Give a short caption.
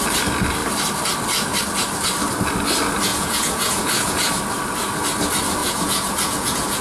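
Rubber eraser scrubbing back and forth on paper, rubbing out pencil guidelines.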